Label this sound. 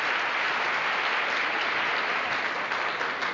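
applause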